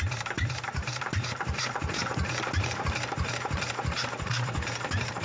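Sendling single-cylinder stationary engine running, a regular beat of sharp knocks, a few a second, over a steady low hum.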